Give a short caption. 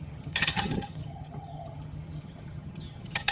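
A pipe and a dog's chain clattering and scraping on asphalt as the dog picks up and drops the pipe: several clatters.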